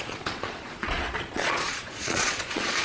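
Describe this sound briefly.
Plastic packaging crinkling and fabric rustling in irregular bursts as a sports legging is taken out and handled.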